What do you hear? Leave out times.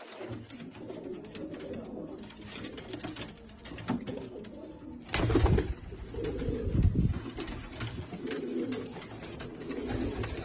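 Several domestic pigeons cooing over and over, low repeated coos overlapping one another.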